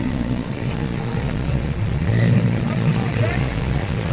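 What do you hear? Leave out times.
A car engine idling steadily close by, amid background voices.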